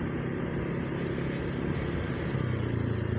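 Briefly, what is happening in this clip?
Motorcycle engine running steadily while riding, heard from the bike itself with road and wind noise.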